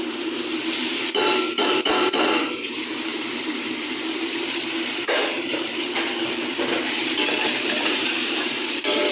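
Boiled vermicelli tipped from a metal colander into a steel pot of frying egg and stirred with a metal spoon: a quick run of four sharp clanks of metal on the pot about one and a half seconds in, single clanks later on, over a steady hiss of frying.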